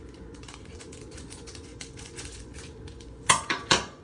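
Basketball trading cards being handled and flipped through: faint small ticks and shuffles, then two loud rustles about three and a half seconds in.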